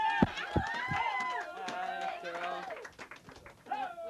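Several people's voices at once in drawn-out, wordless calls that overlap and bend slowly in pitch for about three seconds, then trail off.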